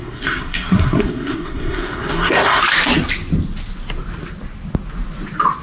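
Footsteps splashing and sloshing through shallow water on a mine tunnel floor, in irregular bursts that are loudest about two and a half seconds in.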